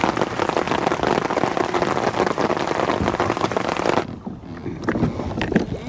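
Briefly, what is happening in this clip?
Steady rain pattering close by on a beach umbrella overhead and on the water around a kayak.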